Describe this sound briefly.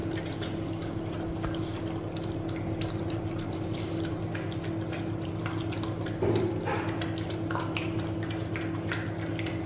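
Bucovina Shepherd puppies eating from a plastic bowl: chewing and smacking with many small clicks, over a steady low hum.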